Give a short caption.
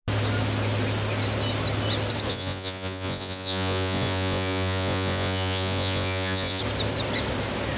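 Small songbirds singing outdoors.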